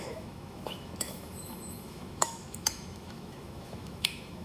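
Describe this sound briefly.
Close-miked eating of a soft, sticky mixed rice bowl: chewing and mouth sounds, with a metal spoon clinking and scraping against a glass bowl in sharp little ticks.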